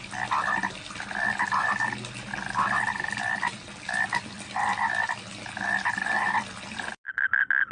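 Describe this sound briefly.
Frogs calling in spliced recordings. First comes a dense chorus of croaks.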